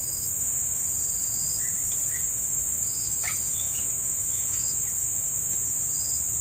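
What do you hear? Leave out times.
Insects calling: a steady high-pitched drone.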